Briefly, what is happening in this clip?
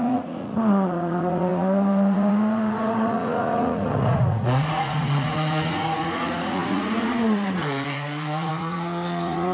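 Rally-prepared small hatchback race cars accelerating hard uphill, one after another. Each engine revs up in a rising whine, and its pitch drops sharply at every upshift.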